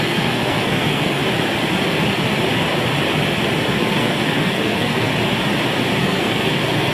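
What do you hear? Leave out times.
Clayton & Lambert Model 238 gasoline blowtorch burning steadily, its pressurised burner jet giving a constant, even rushing hiss.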